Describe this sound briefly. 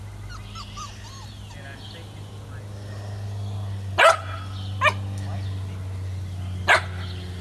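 Shetland sheepdog puppies yipping.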